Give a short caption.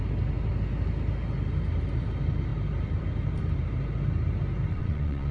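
Vehicle engine running with a steady low rumble, heard from inside the cabin.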